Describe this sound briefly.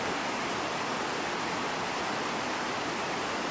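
Loud, steady rush of whitewater rapids pouring over rock ledges.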